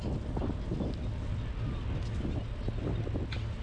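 Wind buffeting the microphone of a camera riding on a moving bicycle: a steady, loud low rumble with a few faint ticks over it.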